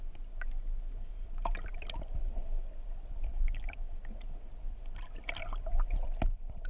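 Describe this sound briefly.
Water sloshing and gurgling around a GoPro's waterproof housing as it is plunged under the sea surface and lifted back out, over a constant low rumble with scattered knocks and a steady hum while it is under water.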